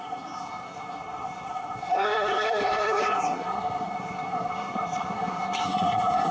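Approaching electric locomotive sounds one horn blast of just over a second, two notes together, about two seconds in. Its running noise then grows steadily louder as it nears.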